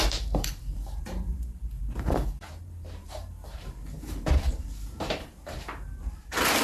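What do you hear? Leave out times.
Scattered light knocks, taps and thumps of household cleaning and handling.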